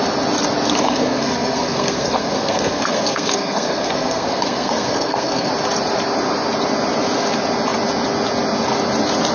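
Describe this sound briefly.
A dog chewing and crunching on bones, with scattered sharp clicks over a steady background hiss.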